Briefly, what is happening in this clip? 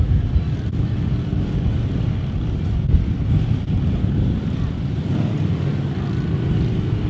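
Harley-Davidson police motorcycles' V-twin engines running at low speed through tight manoeuvres, a steady low rumble from several bikes.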